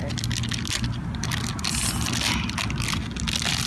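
Small plastic wrapper being handled and pulled open by hand, a run of crinkling crackles with one sharper snap about a second in.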